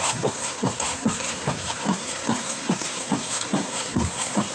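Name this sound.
thuds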